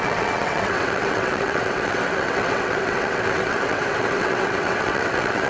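Steady jet aircraft noise in flight: an even, unbroken rush with a faint steady hum running through it.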